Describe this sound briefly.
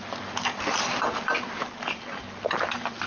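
Close-up eating sounds: chewing and biting on food, with wet mouth smacks and scattered light clicks.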